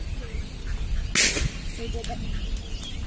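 A single sharp pop about one and a half seconds in, over a low, steady outdoor background.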